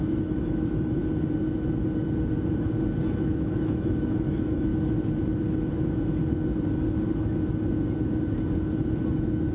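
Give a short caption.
Cabin noise inside a Boeing 737-700 descending to land: the steady rush of air and the drone of its CFM56-7B turbofan engines, with a strong steady low hum and a fainter high whine over it.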